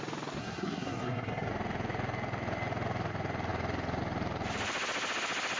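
V-22 Osprey tilt-rotor running in helicopter mode: the proprotors' fast, even chop over the turbine engines. About three-quarters of the way through the low chop drops away and a brighter, hissing rush takes over.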